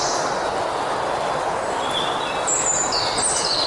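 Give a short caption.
Outdoor nature ambience.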